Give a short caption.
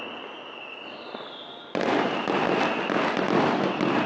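Aerial fireworks display: rapid crackling and bangs of many shells bursting overhead.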